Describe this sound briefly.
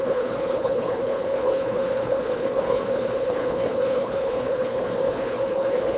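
Steady machine hum with a strong mid-pitched drone and a fainter low hum, unchanging throughout.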